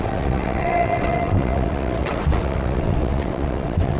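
Indoor badminton arena ambience between rallies, with a few soft low thuds and one sharp click a little over two seconds in.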